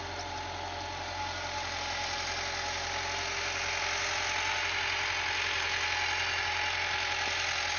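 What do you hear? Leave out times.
Massey Ferguson 375 tractor's diesel engine running steadily under load as it pulls a laser land leveler through the soil.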